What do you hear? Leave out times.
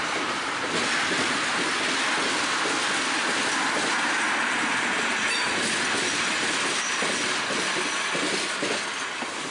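Freight train of tank cars rolling past close by.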